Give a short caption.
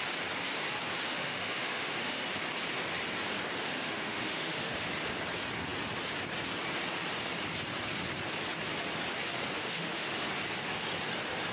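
Paper cup making machine running, a steady, dense mechanical clatter that stays even throughout.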